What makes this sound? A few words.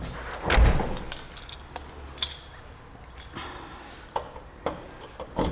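door lock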